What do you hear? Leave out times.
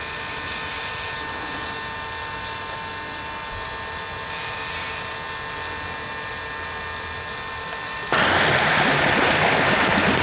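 A faint steady electrical hum, broken by a few brief high chirps.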